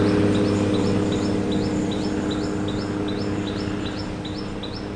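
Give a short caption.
Diesel railcar engine running as the train pulls away, its steady hum fading as it recedes.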